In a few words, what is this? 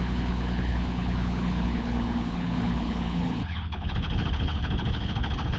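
diesel engine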